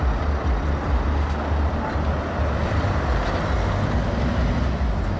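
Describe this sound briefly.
Scania tractor unit's diesel engine running as the truck drives away, a steady low rumble.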